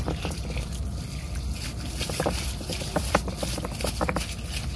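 Water running from a hose onto rocks, with short scrapes and knocks as hands rub and turn the stones.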